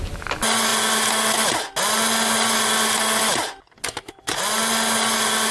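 A steady machine-like whir with a low hum, heard in three stretches of about a second and a half each. Each stretch starts and stops abruptly.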